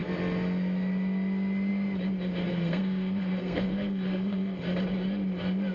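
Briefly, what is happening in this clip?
Škoda Fabia R2 rally car's four-cylinder engine at full effort, heard from inside the cabin, its pitch held high and stepping down and climbing back several times as it is driven hard along a stage, with road and tyre noise underneath.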